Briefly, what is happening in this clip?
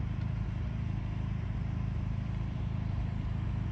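An engine running steadily, a continuous low hum at an even level.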